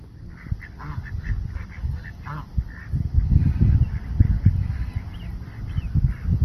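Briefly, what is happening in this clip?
Ducks calling with short, repeated quacks over a pond, mixed with a few quick high chirps. Gusty low rumbling, likely wind on the microphone, is the loudest part.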